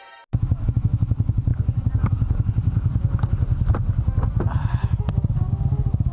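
Motorcycle engine running at low speed close to the microphone, a steady rapid low throb that cuts in abruptly about half a second in.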